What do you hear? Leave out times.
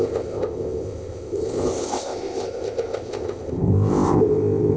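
A Chevrolet Camaro SS's V8 exhaust, heard from behind the car, idling and being free-revved again and again, its pitch sweeping up and falling back each time. It comes as a string of short clips with abrupt cuts, comparing the stock exhaust with Stainless Works headers and exhaust.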